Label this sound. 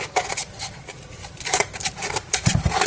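scissors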